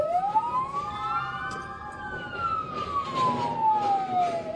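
Police car siren switched on in a slow wail. Its pitch climbs for about two seconds, falls for nearly three, then starts climbing again.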